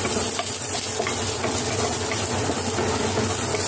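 Chopped garlic sizzling in hot oil in a nonstick wok, stirred with a wooden spatula that scrapes and taps the pan in short, irregular strokes. A steady low hum runs underneath.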